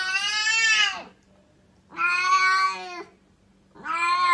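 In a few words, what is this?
cat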